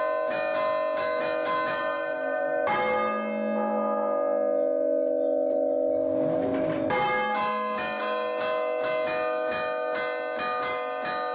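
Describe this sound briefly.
Three swinging church bells (tuned G#3, C4 and D#4) ringing the Umbrian rinterzo, heard from inside the bell chamber. The big bell is held mouth-up while the smaller bells are chimed in a rapid, dense run of clanging strikes over a steady ringing hum.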